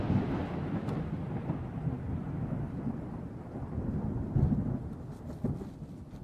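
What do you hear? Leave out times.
Thunderstorm.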